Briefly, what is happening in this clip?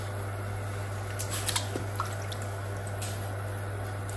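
Kitchen scissors snipping while wet fish is handled in a stainless steel bowl, gutting the fish.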